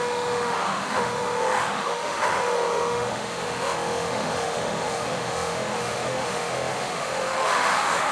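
Electric rotary polisher buffing an aluminum truck rim. Its motor whine wavers in pitch as the pad is pressed and eased against the metal, and it grows louder near the end.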